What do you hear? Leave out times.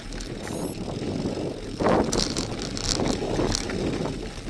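Bicycle tyres crunching over loose gravel and stones at speed, with the bike rattling on the rough surface and wind noise on the microphone.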